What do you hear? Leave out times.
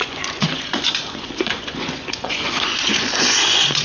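Shellfish from a seafood boil being cracked and peeled by hand and chewed: irregular crackling and clicking of shells.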